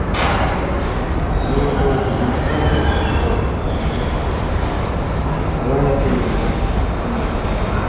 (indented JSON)
{
  "title": "Theater, Dnipro, Ukraine - Theater - Indoors [Dnipro]",
  "date": "2017-05-26 16:05:00",
  "latitude": "48.46",
  "longitude": "35.07",
  "altitude": "103",
  "timezone": "Europe/Kiev"
}